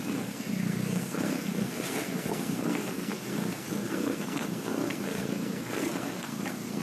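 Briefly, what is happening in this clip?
Domestic cat purring steadily and quietly, close up, with scattered soft rustles and clicks on top.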